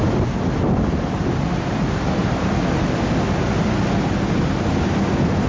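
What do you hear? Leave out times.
Steady rush of wind and sea on a car ferry's outer deck while it is under way, with a constant low rumble beneath.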